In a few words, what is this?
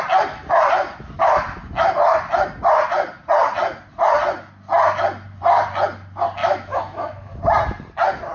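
dog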